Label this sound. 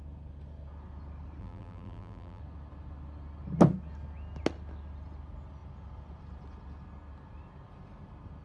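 bowling machine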